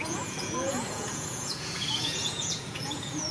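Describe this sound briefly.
Baby monkey's faint, high-pitched squeaks and squeals, about five in a row, each sliding down in pitch.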